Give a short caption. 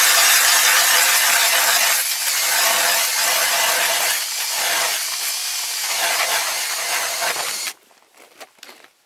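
Makita BDF458 cordless drill spinning a 110 mm Tonar ice auger, boring a hole in the ice: a loud, steady grinding hiss of the blades cutting ice.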